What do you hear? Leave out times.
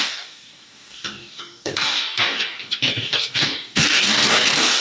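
Ratchet wrench clicking in several quick runs, with a few single metallic taps between, as 10 mm nuts are run on to hold a heat shield under the car.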